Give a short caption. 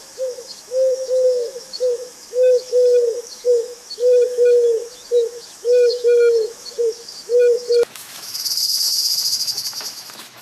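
Owl hooting.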